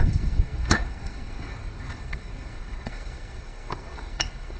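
Low rumble at the start, then a sharp click about a second in and scattered light clicks and taps: the hinged cover of an outdoor air-conditioner disconnect box being handled and lifted open.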